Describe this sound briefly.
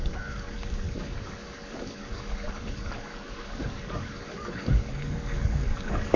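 Water lapping and splashing against the hull of an aluminium bass boat, with wind buffeting the microphone. A faint steady hum sits underneath.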